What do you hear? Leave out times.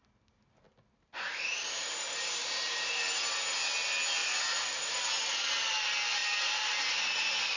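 A loud motorised machine runs with a high whine over a rushing noise.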